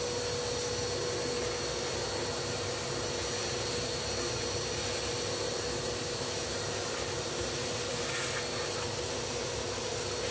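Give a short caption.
Wet-and-dry shop vacuum running steadily, sucking up wood shavings through its hose, with a few short clicks and knocks along the way.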